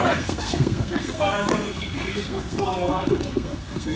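Voices talking in an echoing gym, with a few short sharp knocks among them.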